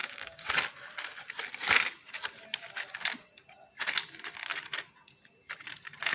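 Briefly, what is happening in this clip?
Clear plastic bag of miniature dollhouse furniture crinkling in irregular bursts as it is handled.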